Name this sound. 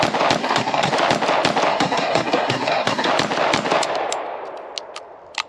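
pistol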